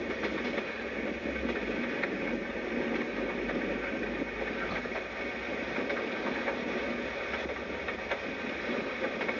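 Steady rumble of a train heard from on board, with a few faint clicks.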